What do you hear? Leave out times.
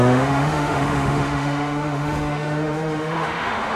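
Rally car engines at race pace on a snow stage.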